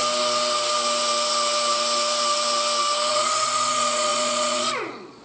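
Air-powered orbital sander running steadily on a bare steel car hood, a steady whine with air hiss, stripping old paint and body filler. About four and a half seconds in it is let off and winds down, falling in pitch.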